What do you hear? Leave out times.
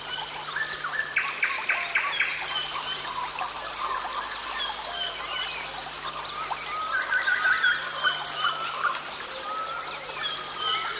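Rainforest chorus of frogs and other calling creatures: many overlapping chirps, croaks and rapid trills.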